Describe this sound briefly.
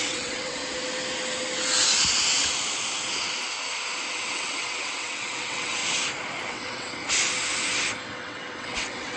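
Steady rushing hiss of suction air drawn through a running LEGO overhead-cam vacuum engine, with a few louder surges of hiss.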